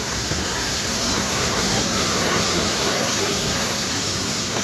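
Steady rushing outdoor noise, even and unbroken, with no distinct events.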